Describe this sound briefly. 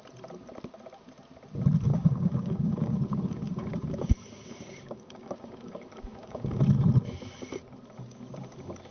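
A scuba diver breathing underwater through a regulator.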